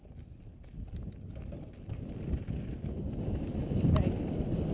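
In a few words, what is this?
wind noise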